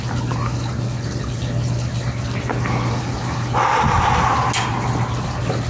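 A smoker's breathy exhale after a drag on a cigarette, about four seconds in and lasting about a second, with a small thump and a click during it. Before it there is only a faint steady hum and a small click.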